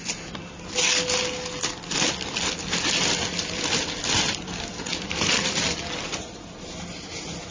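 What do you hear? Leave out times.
Clear plastic polybag crinkling and crackling in irregular bursts as it is torn open and a folded bike cover is pulled out.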